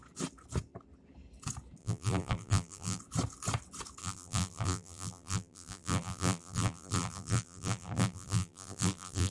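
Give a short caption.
Onion being rubbed up and down a stainless steel box grater.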